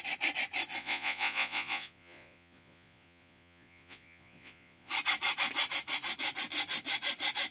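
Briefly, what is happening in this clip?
Sickle blade being sharpened by hand, a flat sharpening tool scraped quickly back and forth along the steel edge in a steady rasping rhythm.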